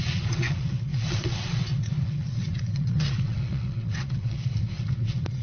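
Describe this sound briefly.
A steady low rumble, with scattered light clicks and rustling as a hinged wire fish-grilling basket is handled and closed around a whole fish.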